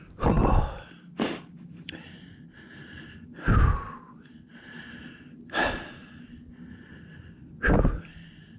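A man breathing heavily and excitedly close to the microphone: deep breaths out about every two seconds, four of them, with a brief sharp sniff between the first two.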